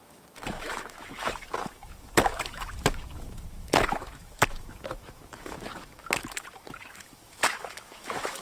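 Rubber boots stepping onto thin, snow-covered shoreline ice, with several sharp cracks and crunches as the ice gives underfoot, over a rough scraping rumble of a plastic canoe hull sliding across the ice and snow.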